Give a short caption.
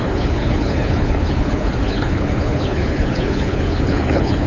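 Outdoor ambience.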